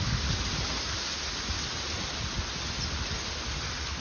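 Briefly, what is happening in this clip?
Dry crushed sugarcane bagasse rustling faintly as it is gathered by hand into a woven basket, with a few short high chirps now and then.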